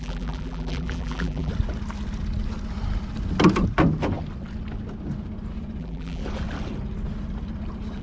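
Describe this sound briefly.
Small outboard motor running steadily at trolling speed. Over it, a hooked Chinook salmon splashes at the surface beside the boat.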